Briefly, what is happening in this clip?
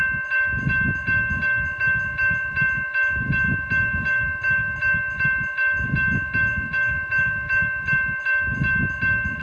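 Railroad crossing bell ringing steadily as a train rumbles past.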